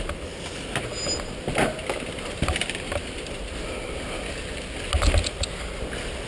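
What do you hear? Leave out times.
Mountain bike descending a dirt trail: a steady rolling noise broken by a few sharp clattering knocks as the bike hits bumps.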